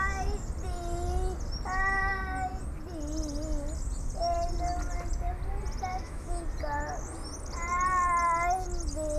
Caterina sing on a swing
TE, ABR, Italia, 15 May 2010